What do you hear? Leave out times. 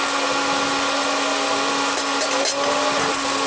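Steady electric motor hum running throughout.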